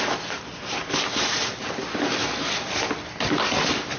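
Fabric rustling and scraping of a Timbuk2 Division Pack being handled as notepads are slid down into its main compartment, with irregular soft knocks and brushes throughout, a little busier near the end.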